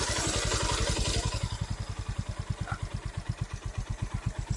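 Motorcycle engine running in first gear as the clutch is slowly let out: its firing beat slows a little and the engine labours, pulling down under the load as power goes to the rear wheel.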